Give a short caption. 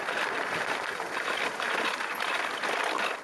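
Riding noise of an e-bike rolling along a forest road: a continuous crackling rustle of many small clicks, rising and falling in loudness, from the tyres on the grit and gravel of the road surface.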